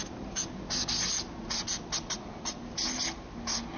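Felt-tip marker writing letters on a paper flip-chart pad: a quick, uneven run of short scratchy strokes.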